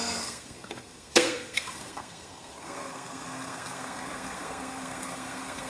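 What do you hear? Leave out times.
A bench grinder with CBN wheels starts up and runs with a steady hum.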